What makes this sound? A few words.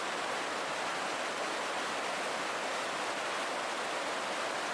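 floodwater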